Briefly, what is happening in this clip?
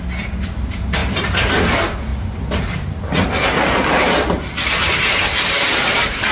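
Packaging rustling and rubbing as a piece is unwrapped by hand, in irregular scratchy bursts.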